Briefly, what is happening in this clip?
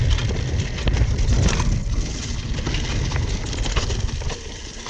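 Niner RKT9 RDO cross-country mountain bike ridden fast over a trail covered in dry leaves: tyres crackling through the leaves and the bike rattling over the ground, with wind rumbling on the camera microphone.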